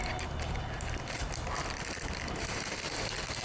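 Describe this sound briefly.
Baking paper rustling and crinkling as a freshly baked brownie is lifted out of a square metal baking tin by its paper lining.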